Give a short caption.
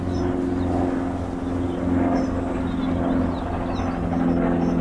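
A steady, deep engine drone that slowly grows louder, with small birds chirping faintly above it.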